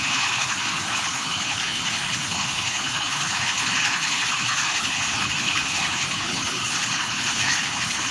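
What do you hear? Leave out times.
Air ambulance helicopter running on the ground with its rotor turning: a steady, loud turbine rush with a thin high whine held throughout.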